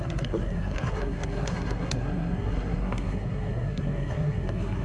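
Steady low hum of outdoor background machinery or traffic, with a few faint ticks.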